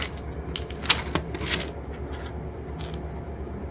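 Plastic-sleeved comic books on backing boards rustling and sliding against each other as a hand flips through them in a cardboard box. The sound comes in several short crinkling brushes, most of them in the first two seconds.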